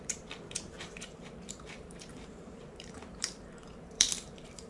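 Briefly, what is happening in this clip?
Close-miked chewing and crunching of fried salt-and-pepper shrimp and vegetables.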